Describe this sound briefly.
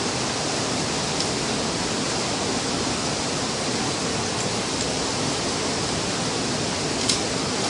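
Steady rushing noise like running water, unchanging throughout.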